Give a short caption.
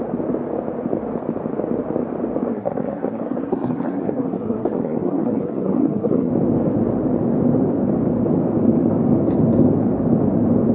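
Heavy rain heard from inside a room through a window: a steady, muffled rush with little hiss, with a few faint ticks scattered through it.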